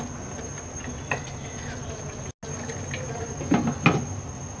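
Milky egg curry simmering in a non-stick wok with a faint steady crackle and a few small pops. A glass lid clinks down onto the pan twice near the end.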